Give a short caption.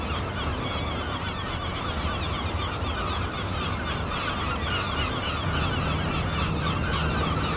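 A flock of birds calling without pause, many short downward-sliding calls overlapping, over a low steady hum.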